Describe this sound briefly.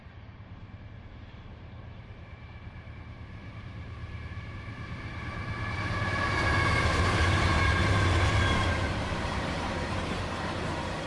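Norfolk Southern freight train passing. The lead diesel locomotive's horn sounds as it approaches.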